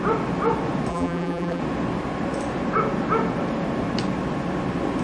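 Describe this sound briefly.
A dog giving short barks.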